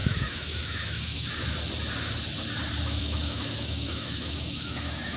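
Steady, high-pitched chorus of cicadas buzzing, with crows cawing in the background.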